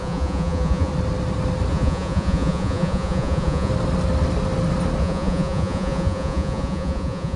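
Inside the cabin of a 1986 Jeep Grand Wagoneer cruising at highway speed: a steady, loud low rumble of wind, road and engine noise with a faint constant hum. It is a little loud because the back window is open.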